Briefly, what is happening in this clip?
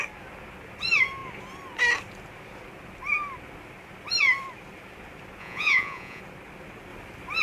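Kitten mewing repeatedly with short, high, arched calls.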